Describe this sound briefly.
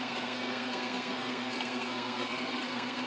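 South Bend 9-inch lathe running at a steady speed, a 3/16-inch drill bit in its chuck drilling into an aluminium pulley. A steady hum with one constant tone throughout.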